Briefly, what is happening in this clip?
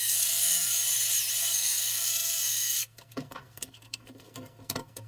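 Power drill whirring as it spins a rusty steel shaft inside a wrap of sandpaper, sanding the rust off.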